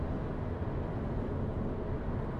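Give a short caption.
A car driving at steady speed: a continuous low rumble of engine and tyre noise.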